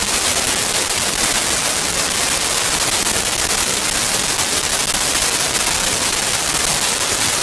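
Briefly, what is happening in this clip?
Loud, steady static hiss like white noise, brightest in the treble, with no other sound over it.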